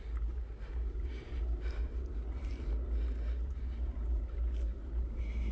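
Wind buffeting the microphone of a camera on a moving mountain bike, a steady low rumble over the noise of tyres rolling on a dry dirt trail, with a few brief rattles.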